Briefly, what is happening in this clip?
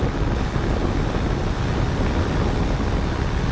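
Paramotor engine and propeller running steadily in flight, a continuous drone, heard under heavy wind rush on the microphone.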